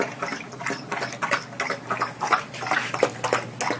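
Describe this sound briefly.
Pregnant English bulldog snorting and snuffling, with many quick, irregular noisy breaths.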